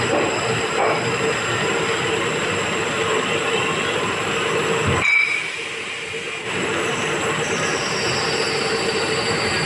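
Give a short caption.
Vertical machining centre drilling a hole in a copper part with a twist drill: a steady machine whine with several high tones held level.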